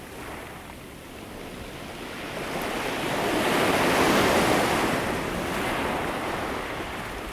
三仙里, Chenggong Township - sound of the waves
Sound of the waves, Helicopter
Zoom H2n MS+XY